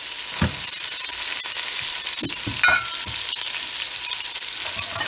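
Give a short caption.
Chopped red onion, garlic and bay leaves sizzling in hot oil in a large pot: a steady frying hiss. A few short knocks and a clink cut through it.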